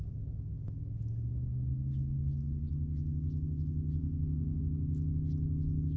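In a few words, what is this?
boat motor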